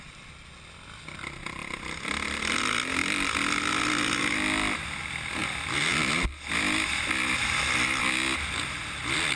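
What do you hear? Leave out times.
Dirt bike engine being ridden hard around a motocross track, heard from the bike itself: the revs climb and fall again and again through the gears and corners, with two brief sudden drops in level.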